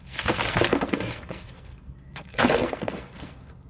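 Broken chunks of adobe brick scooped up by hand and dropped into a basin: two bursts of gritty crunching and clattering, the first about half a second in and the second near three seconds.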